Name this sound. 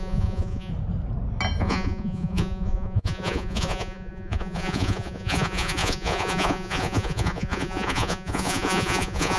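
plastic packet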